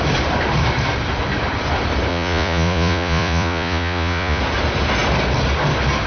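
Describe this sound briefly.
Freight cars of a BNSF mixed freight train, covered hoppers and boxcars, rolling past close by: a loud, steady rumble of steel wheels on rail, with wheels clicking over rail joints.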